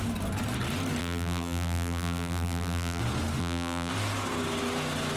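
A Chevrolet S-10 drag-racing pickup's engine running loudly as the truck rolls slowly down the lane. Its pitch rises and falls a little with light throttle.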